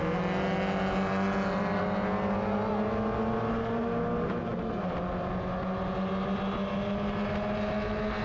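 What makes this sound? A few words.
car engine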